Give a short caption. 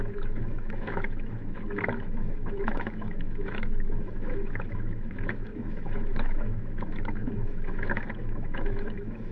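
Nelo Vanquish 3 sprint racing kayak under hard paddling, heard from its stern deck.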